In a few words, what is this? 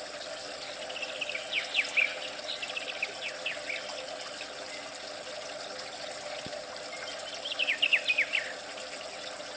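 birdsong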